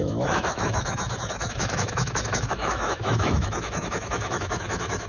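Carpet being scrubbed by hand: a steady run of quick rubbing strokes across the fibres, working a sprayed-on carpet cleaner into a car's floor carpet.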